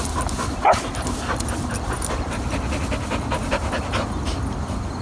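A dog panting as it runs, with one short, sharp sound about a second in.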